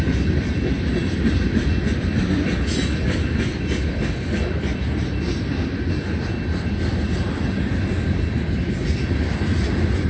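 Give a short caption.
Freight train cars rolling past close by.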